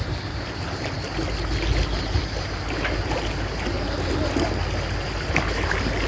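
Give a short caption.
Sea water splashing and lapping in irregular bursts, over a low steady rumble.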